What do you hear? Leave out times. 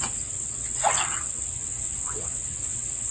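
Steady high-pitched drone of a chorus of insects.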